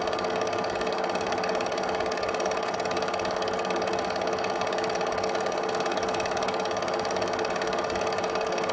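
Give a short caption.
8mm film projector running steadily, an unchanging mechanical whir.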